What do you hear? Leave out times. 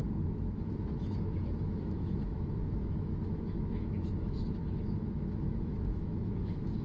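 Cabin noise of a Boeing 737-8 MAX taxiing: a steady low rumble of the idling CFM LEAP-1B engines and the airframe rolling on the taxiway.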